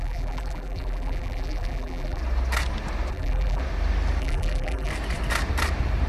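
Low, steady rumble of an approaching freight train hauled by two Taiwan Railways R100-class diesel-electric locomotives, getting slightly louder towards the end. Several short sharp clicks cut through it, one near the start, one in the middle and three close together near the end.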